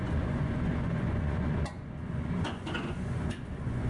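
A metal ladle and spatula clinking against a steel wok a few times as soup is scooped out, over a steady low rumble.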